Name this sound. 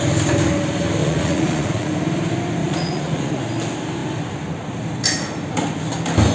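machine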